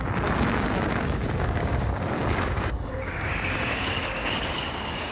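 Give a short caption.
Car driving with a loud rush of road noise and wind buffeting the phone's microphone.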